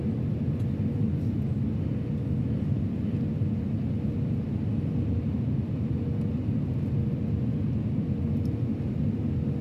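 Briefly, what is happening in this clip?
Airbus A319-100 cabin noise heard from a window seat over the wing: a steady rumbling drone of engines and airflow, with a thin steady hum, as the jet flies its approach with flaps extended.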